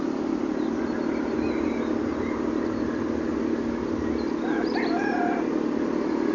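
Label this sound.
diesel locomotive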